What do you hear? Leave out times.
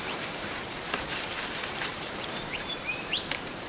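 Wooden stick and branch being handled: scattered sharp clicks and knocks as a cut stick is wedged upright under a tree branch as a brace.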